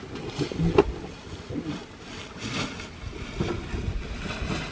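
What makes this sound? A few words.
toothbrush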